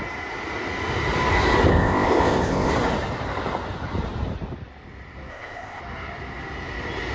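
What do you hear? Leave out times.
Sanyo Electric Railway electric trains passing at speed, three passes one after another. Each builds up as the train nears, and the first two break off abruptly. A faint steady high tone runs through the first pass.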